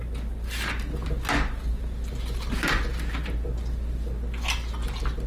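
Potato masher pressing fresh raspberries in a glass bowl: about five separate wet strokes, the last two the loudest, over a steady low hum.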